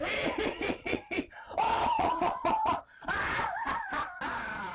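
Loud, very high-pitched human laughter in repeated bursts, stopping abruptly near the end.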